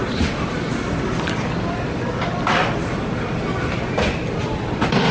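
Handling noise from a camera being moved about, with a steady low rumble and a few short knocks and rustles, the loudest near the end.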